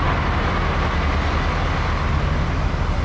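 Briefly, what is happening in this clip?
Tour coach's engine idling close by, a steady low rumble.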